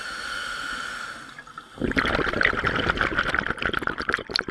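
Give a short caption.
Scuba diver breathing through a regulator underwater.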